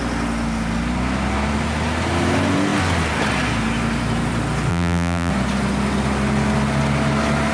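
Volkswagen Voyage's AP four-cylinder engine heard from inside the cabin, pulling away under acceleration. The revs rise for about three seconds and drop at a gear change, then the engine runs steadily.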